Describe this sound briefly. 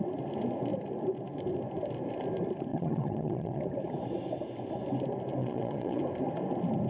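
Scuba dive recorded underwater through a camera housing: a steady muffled rumble of water noise.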